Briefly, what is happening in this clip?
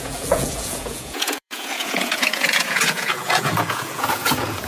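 Inflated latex balloons being handled and twisted together.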